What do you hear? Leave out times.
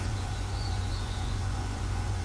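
Steady low electrical hum with a faint hiss: the background of the recording, with no other sound standing out.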